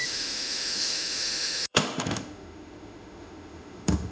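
Steady hiss of steam venting from an electric pressure cooker's opened pressure valve, cut off abruptly about two seconds in. After it come a few clicks and a sharp knock near the end.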